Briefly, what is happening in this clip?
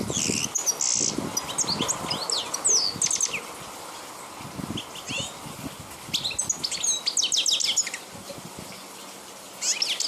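A wild-caught Balkan goldfinch (Carduelis carduelis balcanica) sings in bursts of rapid, twittering, liquid phrases.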